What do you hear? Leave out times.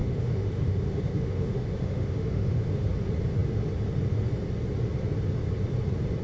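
GoldStar window air conditioner running steadily, a low even hum and rumble with a faint steady high tone above it.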